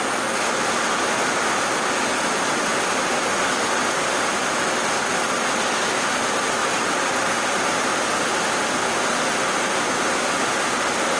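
Steady, even hiss with a faint steady hum under it, unchanging throughout.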